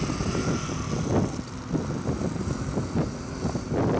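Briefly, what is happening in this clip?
Road traffic passing with wind rumbling on the microphone.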